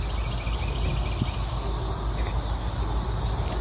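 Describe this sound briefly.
Outdoor chorus of insects: a steady high ringing.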